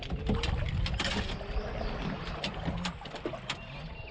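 Knocks and clatter of gear being handled on an aluminium jon boat's deck, a quick run of sharp clicks loudest about a second in, over a steady low rumble.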